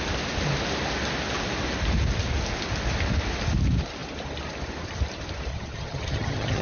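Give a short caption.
Steady rain falling.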